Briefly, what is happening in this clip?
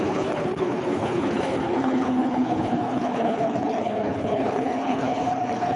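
Yokohama Municipal Subway 3000A-type electric train running into an underground station.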